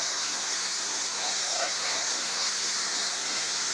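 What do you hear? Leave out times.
Waterfall cascading over rock, a steady rushing of falling water.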